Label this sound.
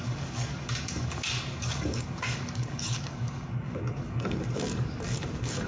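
ratchet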